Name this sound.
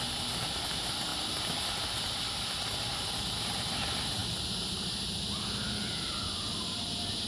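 firework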